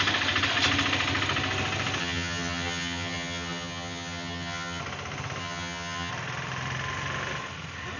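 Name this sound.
vehicle engine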